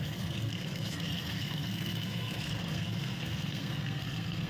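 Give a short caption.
Chicken pakora pieces deep-frying in hot oil in a cast-iron kadai.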